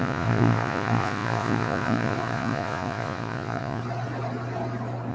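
Room heater that has just switched on, its fan blowing a steady rushing noise.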